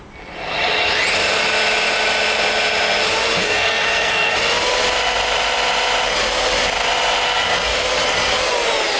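Old Black & Decker electric drill with a 4.5 mm twist bit boring through softwood: a click, then the motor spins up and runs with a steady whine under load. Its pitch steps up a little about halfway through, the bit is pulled back out of the hole to clear chips from the flutes, and the motor starts to wind down near the end.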